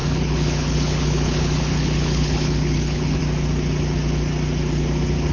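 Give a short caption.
Pressure washer engine running steadily at a constant pitch, with an even hiss over it.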